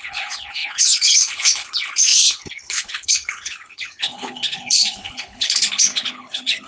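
Caged aviary birds, Java sparrows among them, chirping: many short, high chirps in quick clusters, coming and going. A faint steady hum runs underneath from about halfway.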